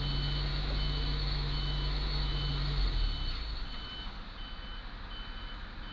National Museum of Prehistory, Taitung City - Fountain
Fountain, The weather is very hot
Zoom H2n MS +XY